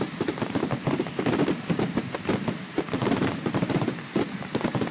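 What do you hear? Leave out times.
A dense fireworks barrage: many shells and low bursts going off on top of one another as a continuous mass of bangs and crackling.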